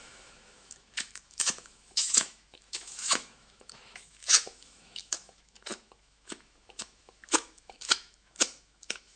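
Close-miked wet mouth sounds of licking the fingers: a string of short, sharp smacking clicks, about two a second, irregular in loudness.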